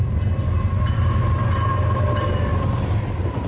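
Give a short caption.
Grade-crossing bells ringing in a steady pulsing rhythm while a BNSF double-stack intermodal freight train with diesel locomotives approaches, its rumble growing steadily louder.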